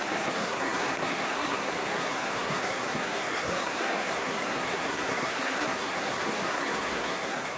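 Shallow creek running over stones, a steady, even rushing trickle of water.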